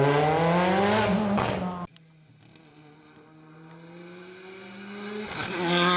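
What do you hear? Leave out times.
Skoda Fabia WRC rally car's turbocharged four-cylinder engine at full throttle, its pitch climbing and dropping again and again through gear changes and lifts.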